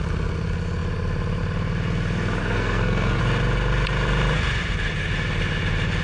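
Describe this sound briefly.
Cruiser motorcycle engine running while riding, its pitch and loudness climbing steadily as it accelerates.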